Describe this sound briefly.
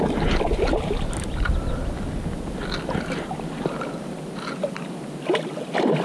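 Irregular splashes and knocks around a sit-on-top kayak while a big pike is played and landed alongside.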